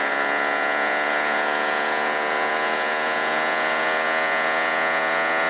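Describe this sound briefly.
Motorcycle engine accelerating through the gears.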